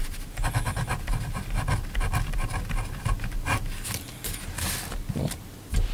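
Pen writing on paper: faint, quick scratching strokes of handwriting that stop about five and a half seconds in.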